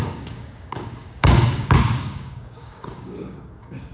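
Basketball bouncing on a hardwood gym floor: a faint bounce, then two loud bounces about half a second apart, each ringing out in the large hall.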